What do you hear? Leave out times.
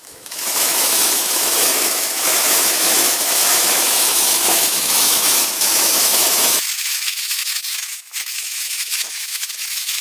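Plastic roasting bag full of chopped vegetables crinkling and rustling as it is gathered shut and kneaded by hand.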